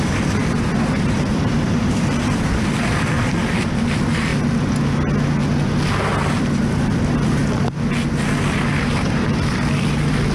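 Fire hose nozzle flowing a straight stream of water, a loud steady rush of water and spray, over a steady low drone from the diesel fire engine pumping the line. The rush dips briefly once about seven and a half seconds in.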